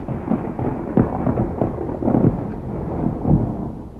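Thunder rolling: a low rumble with a few sharper cracks at about a second, two and a half and three and a half seconds in, dying away near the end.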